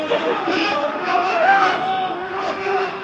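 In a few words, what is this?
players' shouts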